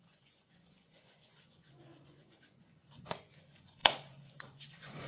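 Hands rolling and pressing a ball of soft dough between the palms, with faint rubbing and ticking sounds, over a low steady hum. A sharp click comes about four seconds in, the loudest sound, with smaller clicks shortly before and after it, and the rubbing grows louder near the end.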